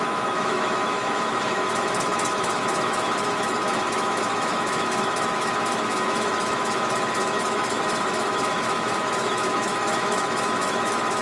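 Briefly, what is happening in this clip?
Metal lathe running with a steady motor-and-gear whine.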